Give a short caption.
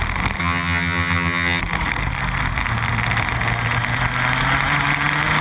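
Rotax Max 125cc single-cylinder two-stroke kart engine at racing speed, heard from on board, its revs dropping and climbing again several times as it is driven through the bends.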